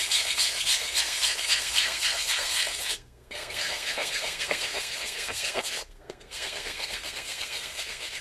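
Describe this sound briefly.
Ultrafine sanding sponge rubbed by hand over a 3D-printed rangefinder housing part: a scratchy rasp in long back-and-forth runs with brief pauses, breaking into quick short strokes in places.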